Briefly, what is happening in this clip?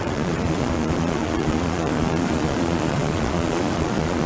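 Rough sea surf breaking and washing up the shore.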